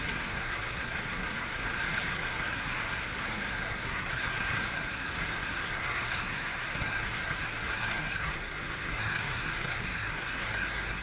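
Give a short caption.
Zetor Forterra 115 tractor's four-cylinder diesel engine running, heard from inside the cab.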